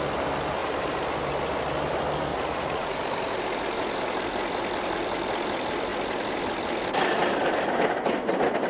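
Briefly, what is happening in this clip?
Heavy truck's engine running steadily.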